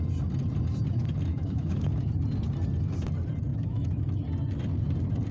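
Car cabin noise while driving over a rough, dusty road-works surface: a steady low rumble of tyres and engine, with frequent small rattles and knocks from the car jolting over the broken road.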